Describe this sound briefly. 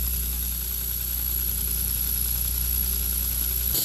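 Belt grinder running with a steady motor hum and a continuous hiss as a steel knife blade is ground against the abrasive belt. The grinding sound changes in character abruptly several times.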